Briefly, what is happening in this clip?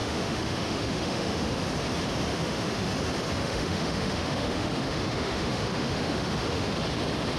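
Steady rush of a shallow, rocky river's white water, an even hiss that does not change.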